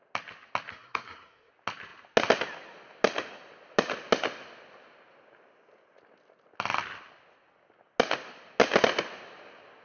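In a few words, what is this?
firework cake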